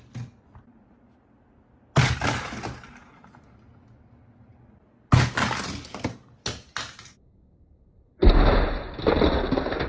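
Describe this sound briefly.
Toy packaging being handled and opened: a series of short crackling, rustling bursts.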